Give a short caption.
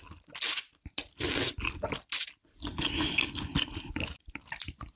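A person eating thick noodles: rapid wet chewing and smacking.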